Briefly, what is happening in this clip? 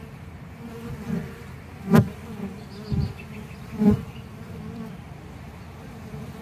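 Honeybees buzzing at a hive entrance: a steady hum with louder swells each time a bee flies close past, several times.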